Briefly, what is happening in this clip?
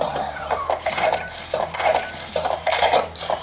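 Irregular clicking and clattering of hard plastic toy parts being handled: the blaster and axe accessories of a Robosen Optimus Prime robot being fitted into its hands.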